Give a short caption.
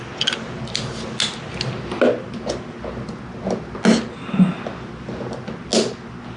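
Irregular clicks, clinks and knocks of hand tools and metal parts being handled while a shower valve's trim is worked on.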